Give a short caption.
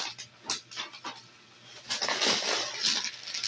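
Plastic parcel packaging crinkling and tearing in short, irregular rustles as it is pulled open.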